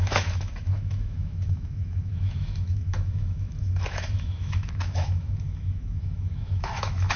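Small plastic toiletry items and a zippered fabric pouch being handled, making scattered clicks and rustles, over a steady low hum.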